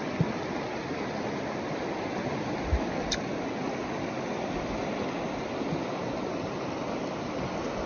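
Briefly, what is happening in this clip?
River water rushing steadily over rapids.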